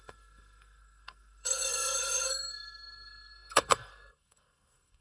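Old black desk telephone's bell ringing once, a loud ring lasting about a second, beginning a little under one and a half seconds in. About three and a half seconds in come two sharp clacks as the handset is grabbed off its cradle, and the faint steady hum under it all stops just after.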